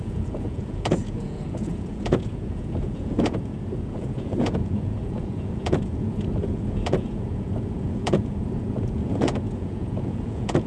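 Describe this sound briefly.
Subaru Legacy driving on a wet road, heard from inside the cabin: a steady rumble of engine and tyres.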